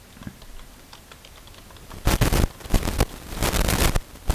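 Typing on a computer keyboard: light, quick keystrokes for the first two seconds, then several much louder knocks from about two seconds in.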